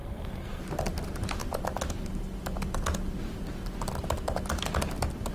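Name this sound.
keyboard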